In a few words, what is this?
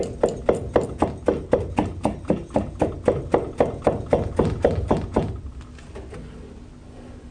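carpet loom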